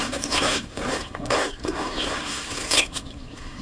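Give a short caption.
Chickens clucking, with many short high falling cheeps, and now and then a sharp clink of aluminium pots, lids and plates being handled.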